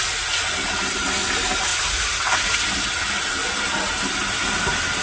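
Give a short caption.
Kitchen faucet running in a steady stream into the sink and a basin of water as rice noodles are rinsed and swished by hand.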